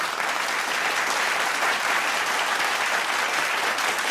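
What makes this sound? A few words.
audience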